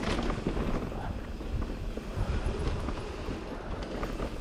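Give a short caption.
Specialized Turbo Levo electric mountain bike descending a dirt trail: low rumble of the tyres over the ground, the bike rattling and knocking over bumps, and wind buffeting the microphone.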